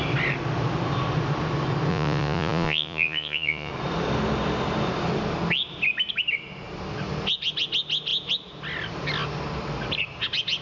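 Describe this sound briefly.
Red-whiskered bulbul singing.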